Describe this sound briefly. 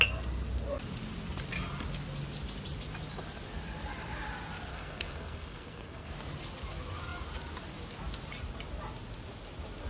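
Beef sizzling steadily on a charcoal grill, with scattered clinks of spoons against ceramic bowls as people eat.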